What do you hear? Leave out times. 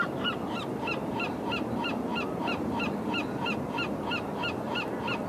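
Sea lions barking from a crowded rock breakwater.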